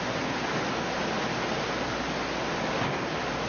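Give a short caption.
Steady rushing noise of a fish-processing line running, with a few faint knocks.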